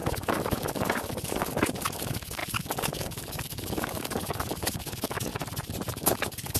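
Heavy rain falling with a dense, steady crackle, and footsteps through wet grass as someone walks.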